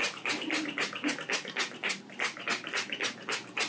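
Mario Badescu facial spray (aloe, cucumber and green tea) pumped in rapid succession from a fine-mist spray bottle, a quick hiss about four or five times a second, misting the face. The sprays stop just before the end.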